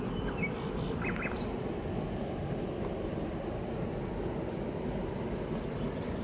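Steady low outdoor background noise by the water, with a few short bird calls about half a second in and a quick run of chirps near the end.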